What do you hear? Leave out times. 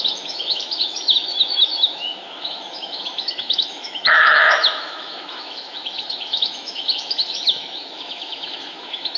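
Male roe deer (Capreolus capreolus) barking.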